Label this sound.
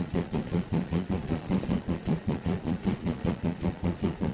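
steam locomotive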